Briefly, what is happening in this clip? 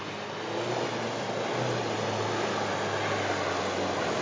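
Volkswagen T6 van driving.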